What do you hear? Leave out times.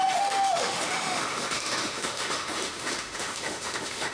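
Audience clapping and cheering.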